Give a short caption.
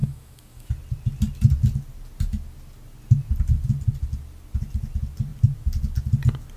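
Typing on a computer keyboard: runs of quick keystrokes.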